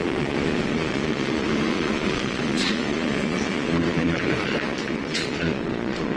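Cab interior of a DAF XF truck on the move: a steady rumble from the engine and road, with scattered light clicks.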